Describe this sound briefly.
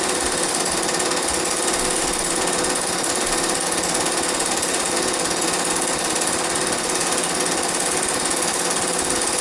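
Film projector running steadily: an unbroken mechanical whirring clatter with hiss, unchanging throughout.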